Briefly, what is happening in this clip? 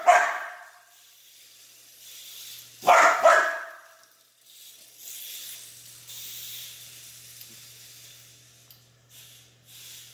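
An Aussiedoodle barking at a mini remote-control car.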